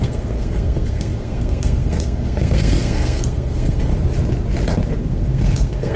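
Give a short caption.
A cardboard shipping box being opened by hand: faint scraping, tapping and rustling of tape and cardboard.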